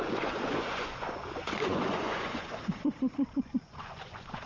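Splashing of feet running through shallow muddy floodwater, with one bigger splash near the middle. About three seconds in comes a quick string of six short pitched sounds in under a second, louder than the splashing.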